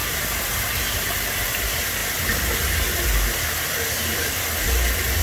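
Small garden-pond waterfall splashing steadily into a koi pond, with an uneven low rumble underneath that swells a couple of times.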